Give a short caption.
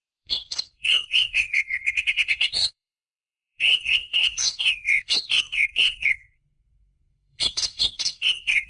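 Cucak hijau (greater green leafbird) singing.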